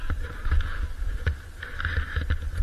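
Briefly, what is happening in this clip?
Wide 110 mm-waist Ogso Spencer skis sliding and scraping over off-piste snow: a steady hiss over a low rumble.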